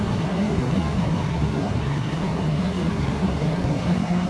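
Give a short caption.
Cabin noise aboard a British Rail Class 156 Super Sprinter diesel multiple unit in motion: a steady low rumble from its underfloor six-cylinder Cummins diesel engine and its wheels on the rails, with a few faint clicks.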